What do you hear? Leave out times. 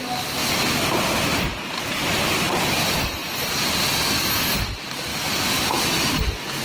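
MG-HC double wall paper cup making machine running.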